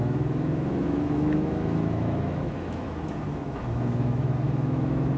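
2008 Toyota FJ Cruiser's 4.0 L V6 engine, heard from inside the cabin, accelerating as the truck pulls away from a stop on its newly installed Exedy ceramic clutch. The engine note rises, eases off about three and a half seconds in, then pulls again.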